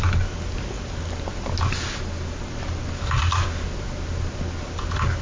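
A few soft computer keyboard key clicks: one about two seconds in, a short cluster of presses about three and a half seconds in, and another near the end, over a low steady hum.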